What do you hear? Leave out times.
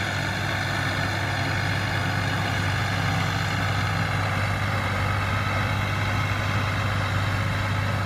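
Diesel farm tractor's engine running steadily as it pulls a boom crop sprayer, with a steady hiss over the engine note.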